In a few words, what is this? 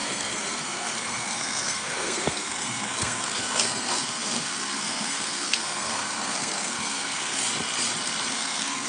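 water tap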